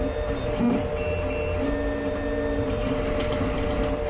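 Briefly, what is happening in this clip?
Alfawise U10 3D printer running a print: its stepper motors whine in short tones that keep shifting pitch as the head moves, over a steady hum.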